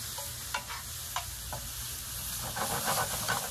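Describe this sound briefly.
Sliced onions, green peppers and mushrooms sizzling in a frying pan while metal tongs toss them. The tongs clink against the pan now and then.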